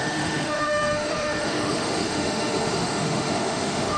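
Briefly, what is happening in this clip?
CNC router spindle machining a wood furniture panel: a steady high whine over a rushing hiss from the dust extraction, with a few whine tones fading in and out as the cut goes on.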